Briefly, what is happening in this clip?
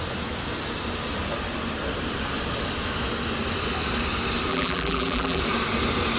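Steam locomotive 60163 Tornado, a Peppercorn A1 Pacific, running slowly in with its train. A steady hiss of steam grows louder as it approaches and comes alongside, with faint tones falling in pitch as it slows.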